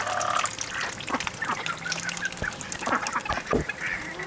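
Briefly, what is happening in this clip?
Domestic ducks quacking and dabbling their bills in muddy water and puddles.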